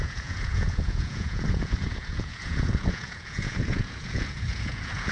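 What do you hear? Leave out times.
Wind buffeting an action camera's microphone and skis running over packed snow while skijoring.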